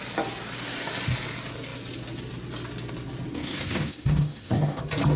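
Oil sizzling in a hot frying pan of pan-fried gyoza as a plate is pressed over it and the dumplings are turned out, the hiss swelling twice. A few dull knocks of pan and plate come near the end.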